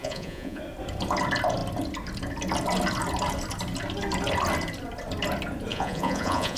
bonifazius, bürknerstr. - Heizung
defekte Heizung wird repariert / broken heating is beeing repaired.
4 December, 16:25